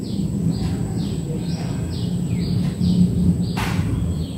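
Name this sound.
bird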